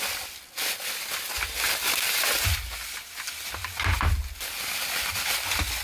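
Bubble wrap crinkling and rustling as it is pulled off by hand, with low handling bumps. The loudest crackle comes about four seconds in.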